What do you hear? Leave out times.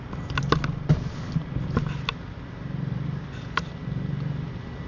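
Mother cat purring steadily in a slow even rhythm, with scattered small clicks and rustles as her nursing kittens move against her and the fleece bed.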